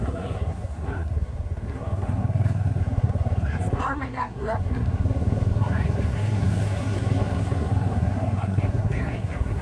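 Tuk-tuk's small engine running with a steady low drone as it drives along a street, with people's voices talking now and then.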